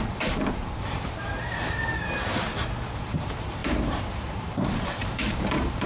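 Handling noise from two people working on a steel scaffold while holding up fiberglass batt insulation: scattered light knocks and taps, about half a dozen, over a low background.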